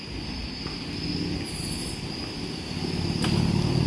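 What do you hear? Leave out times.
A faint, steady high-pitched insect chorus, with a few soft clicks.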